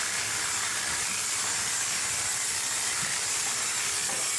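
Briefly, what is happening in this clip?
Electric pet clippers running with a steady hiss.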